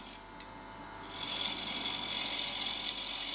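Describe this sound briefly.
Union Graduate wood lathe turning a beech bowl blank.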